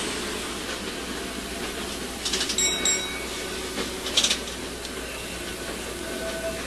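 Streetcar rolling along its rails: a steady running noise with a few brief clicks, and a short high-pitched squeal about halfway through.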